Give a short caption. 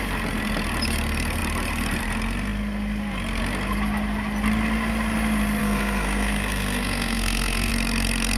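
Diesel engines of a Cat crawler excavator and a small crawler bulldozer running steadily while they work, the engine note rising and falling several times under load.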